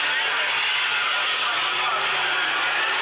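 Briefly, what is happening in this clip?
Drift car engine revving hard, the revs rising and falling over and over as it slides sideways.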